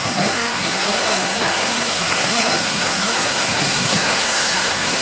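BR Standard Class 9F steam locomotive 92214 letting off a steady hiss of steam, with no exhaust beats.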